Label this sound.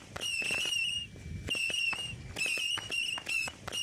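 firework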